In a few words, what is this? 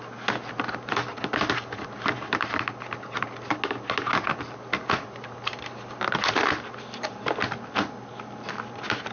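laptop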